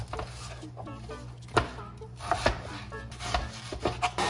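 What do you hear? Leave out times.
A Dexter knife slicing raw beef on a plastic cutting board, its blade knocking sharply on the board now and then.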